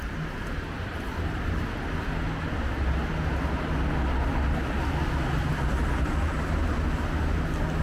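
City street ambience made mostly of a steady low vehicle engine hum that slowly grows louder.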